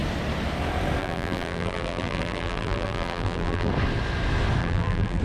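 Wind buffeting a moving action camera's microphone, a steady low rumble and hiss, with a passing vehicle's engine drone that glides up and down in pitch about one and a half to three and a half seconds in.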